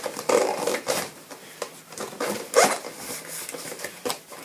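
Keyboard box being opened by hand: irregular rustling, scraping and tapping of cardboard and packaging, with one stronger scrape about three seconds in.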